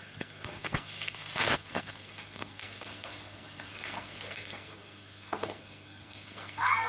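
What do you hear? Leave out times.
Two kittens play-fighting on a wooden floor: scuffling, with a few sharp knocks.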